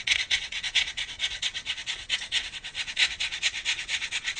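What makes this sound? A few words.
pen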